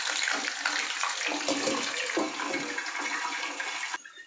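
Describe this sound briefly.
Food sizzling and crackling in hot oil in a frying pan, growing louder, while a steel lid is set on the pan.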